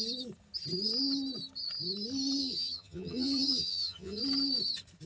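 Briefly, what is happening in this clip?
Pigeon squabs being fed beak-to-beak by a parent pigeon.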